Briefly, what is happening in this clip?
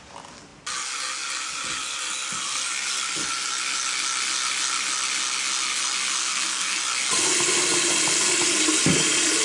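Bathroom tap running steadily into a sink.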